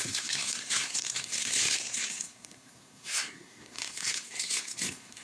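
A plastic bag of wood pellets crinkling and rustling as it is handled and opened. The crinkling is dense for the first couple of seconds, then comes in short bursts.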